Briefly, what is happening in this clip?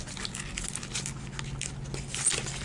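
Trading-card pack wrappers being torn open and crinkled by hand, one pack after another: a continuous run of irregular crackling rips and rustles.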